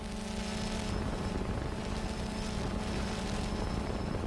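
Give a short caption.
DJI Phantom 2 quadcopter's four electric motors and propellers humming steadily, picked up by the GoPro on the drone itself, with wind rushing over the microphone.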